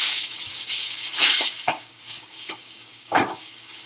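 Aluminum foil being pulled off the roll and torn from its box, crinkling, with several sharp rips; the loudest is about one and a half seconds in.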